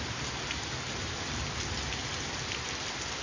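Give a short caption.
Torrential rain pouring down onto a street, a steady dense hiss of drops hitting the pavement.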